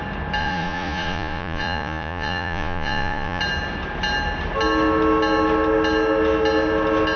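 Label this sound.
train horn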